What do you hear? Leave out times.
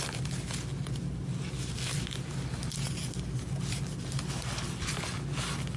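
Cloth and cotton thread rustling and crinkling as red fabric is handled and wrapped with thread to bind a doll.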